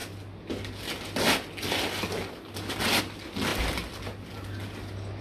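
Wrapping paper being torn and crumpled by hand as a present is unwrapped, in short irregular rips and rustles.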